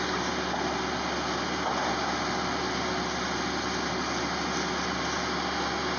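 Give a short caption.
Fire tender's engine running steadily: a constant low hum under a wide hiss.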